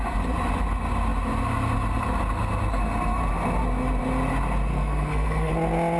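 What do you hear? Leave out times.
Open-cockpit racing car's engine heard onboard at speed on a circuit, its note rising and falling several times as it accelerates through the gears and lifts for corners, over a constant rush of wind and road rumble.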